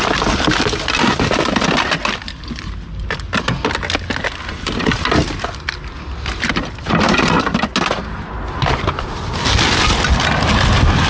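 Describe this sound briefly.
Hands rummaging through a pile of household rubbish: cardboard boxes, plastic bags and loose objects rustling, knocking and clattering as they are pulled about and shifted.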